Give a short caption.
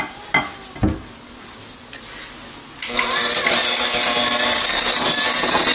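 A few clatters and knocks.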